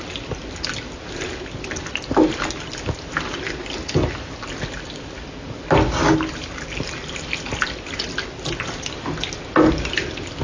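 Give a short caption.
Silicone spatula stirring penne pasta through a thick, creamy cheese sauce in a non-stick pan: soft, irregular wet squelches and clicks, with about four louder knocks along the way.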